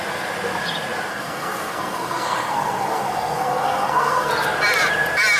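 Fire engine siren wailing, its pitch sliding slowly down, back up about three and a half seconds in, then down again. Near the end, crows caw several times, louder than the siren.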